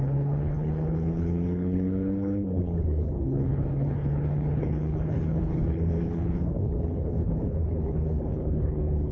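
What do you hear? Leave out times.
Car engine and exhaust running through a compact homemade muffler on a former straight-pipe system while driving, still pretty loud.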